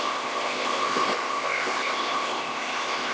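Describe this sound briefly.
Limited express electric train passing through a station at speed.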